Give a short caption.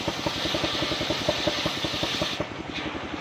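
Engine-driven homemade circular saw running steadily, its engine pulsing evenly.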